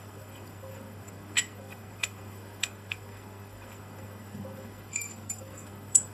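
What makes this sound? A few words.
hand tool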